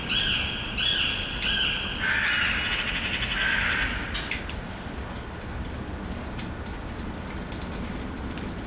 Berlin Bürknerstr., backyard window - melting snow, birds
melting snow, drips and drops, raptor (which one?) confuses crows and magpies.
15 December, 10:55